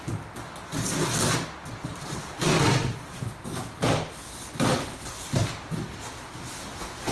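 A cardboard shipping box being opened by hand: packing tape slit with a box cutter and the cardboard flaps pulled apart. A scratchy cut comes first, then four loud, short rips about a second apart, and fainter ones near the end.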